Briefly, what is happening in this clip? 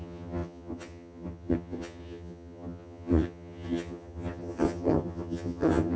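Outer fairing of a Harley-Davidson Street Glide being worked into place by hand: scattered clicks, knocks and rubbing as it is fitted over the headlight.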